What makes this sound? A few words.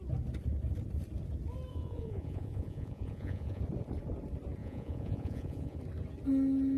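conch shell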